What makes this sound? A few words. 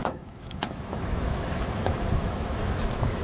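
rock knocking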